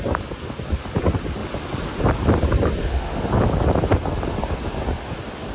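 Gusty wind buffeting the microphone in irregular blasts over the continuous rushing of a river in flood, its fast brown water running high after a storm.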